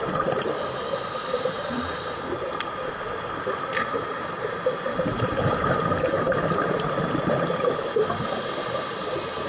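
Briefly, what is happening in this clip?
Underwater sound of scuba breathing through a regulator.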